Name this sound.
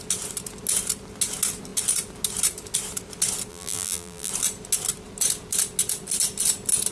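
vegetable peeler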